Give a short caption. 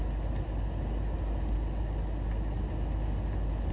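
Steady low rumble of a truck's engine and tyres heard inside the cab while cruising at highway speed.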